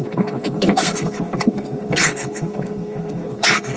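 Short, sharp breaths from a person doing push-ups on carpet, about three of them a little over a second apart, over a faint steady hum.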